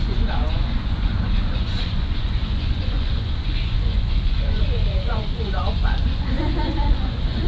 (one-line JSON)
{"title": "大安森林公園, Da'an District - in the Park", "date": "2015-06-04 17:06:00", "description": "in the Park, Bird calls", "latitude": "25.03", "longitude": "121.53", "altitude": "15", "timezone": "Asia/Taipei"}